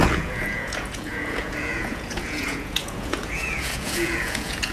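Short bird calls repeating about once a second, each note rising and falling, with a few light clicks of eating from steel plates.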